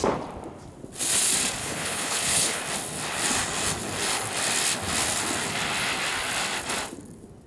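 Small ground-spinner firework (Geisha Electric Flowers) hissing steadily as it whirls and throws gold sparks, the hiss pulsing rapidly with the spin; no bangs or crackle. It cuts out about six and a half seconds in, and a second spinner flares up with a fresh burst of hiss a second later.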